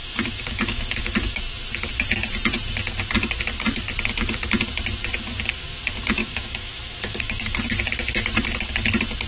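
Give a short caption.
Continuous fast typing, at about 79 words a minute, on a mechanical keyboard with lubed and filmed Holy Panda tactile switches, Durock V2 stabilised spacebar and a foam-modded case.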